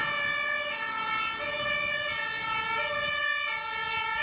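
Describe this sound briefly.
German two-tone emergency siren (Martinshorn) on a Scania fire-brigade rescue crane truck, switching back and forth between a low and a high note in a steady rhythm. A steady high tone runs under it, with truck engine and traffic noise below.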